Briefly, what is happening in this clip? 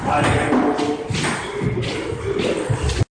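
Table-tennis play in a hall, ball clicks on bats and table over background voices.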